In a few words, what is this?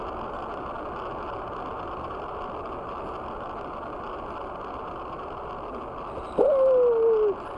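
dog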